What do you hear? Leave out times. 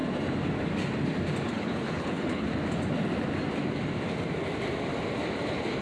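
New York City subway train running, pulling along the platform and on into the tunnel: a steady rumble and clatter of steel wheels on the rails.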